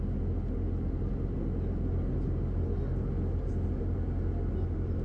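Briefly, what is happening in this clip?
Volgabus-4298.G4 city bus under way, heard from inside the cabin: its Weichai WP5NG200E51 compressed-natural-gas engine runs with a steady low drone, mixed with road and tyre noise.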